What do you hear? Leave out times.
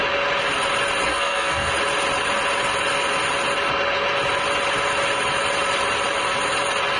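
Router bit spinning in a machine spindle and cutting the edge of a clear plastic cylinder: a steady whine over the hiss of the cut.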